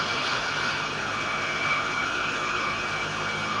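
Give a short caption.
Twelve-blade multi-rip circular saw machine running with a steady whine and the rush of its dust extraction.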